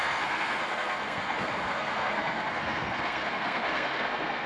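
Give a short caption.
Express train of LHB passenger coaches running past at speed, a loud rush of wheels and rail noise.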